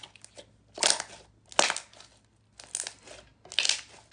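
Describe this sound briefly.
Clear slime squished, stretched and folded by hand, giving irregular sharp sticky pops and crackles as trapped air bubbles burst.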